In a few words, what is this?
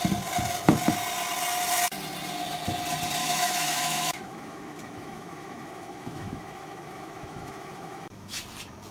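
power tool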